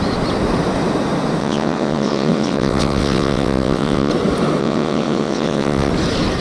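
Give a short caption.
Wind buffeting the microphone over sea water lapping, a steady rushing noise, with a couple of faint clicks.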